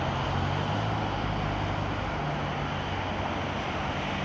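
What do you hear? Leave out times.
Steady road traffic noise from a busy multi-lane road.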